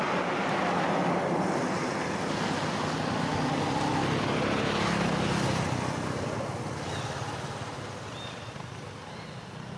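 Passing road traffic: a rushing noise that swells to its loudest about halfway through, then fades.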